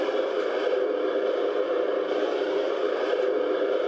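Remote-control T-34 model tank driving across a hard tabletop, running with a steady whir.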